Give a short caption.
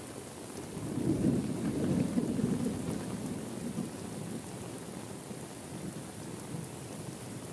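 Steady rain with three rolls of thunder.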